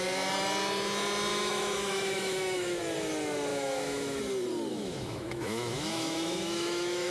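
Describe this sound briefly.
Yamaha Wolverine side-by-side's engine running while driving.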